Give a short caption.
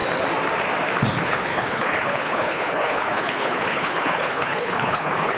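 Busy table tennis hall: celluloid-type balls clicking off bats and tables at many tables at once, over a steady dense hiss of hall noise and voices.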